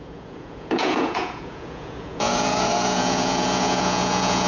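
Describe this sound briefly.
Nespresso Vertuo capsule coffee machine brewing.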